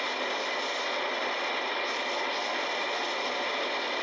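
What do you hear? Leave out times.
Icom shortwave receiver in AM mode putting out a steady, loud buzzing noise signal, a "little buzzer".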